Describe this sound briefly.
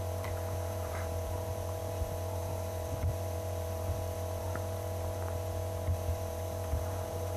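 Steady low electrical hum.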